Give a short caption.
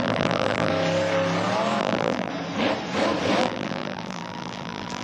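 Monster truck engine running under power.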